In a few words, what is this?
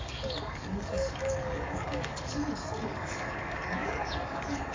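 sheep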